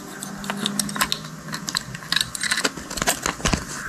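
Small clicks and light taps as an adapter loaded with AA batteries is slipped into the metal tube of a battery-powered illuminator. There is a quick run of sharper clicks about three seconds in.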